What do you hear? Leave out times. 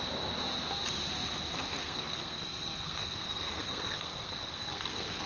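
Crickets trilling steadily on one high note.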